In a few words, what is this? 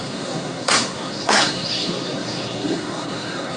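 hand claps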